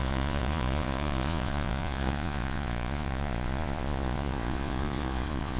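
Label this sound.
tractor engine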